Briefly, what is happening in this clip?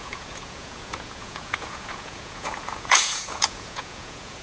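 Sharp metallic clacks from an AR-15-style 5.56 rifle being loaded and readied for a single shot.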